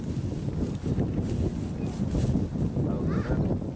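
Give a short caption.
Indistinct voices of people nearby.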